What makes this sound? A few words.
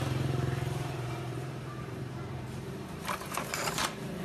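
engine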